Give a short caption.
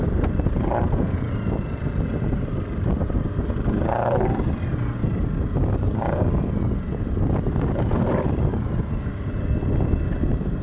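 Small fishing boat under way: its motor running steadily, water rushing and splashing along the wooden hull, and wind buffeting the microphone, with a few short louder splashes.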